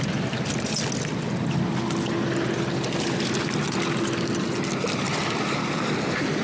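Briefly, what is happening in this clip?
Steady outdoor hum with a faint constant tone, with scattered light clicks and crunches of footsteps on a beach of stones and shells.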